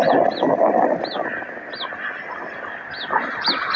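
A bird chirping repeatedly in short, falling notes over a rush of outdoor noise that fades after the first second or so.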